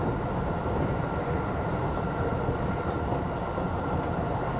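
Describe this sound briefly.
Tokyo Metro 16000 series electric train running between stations.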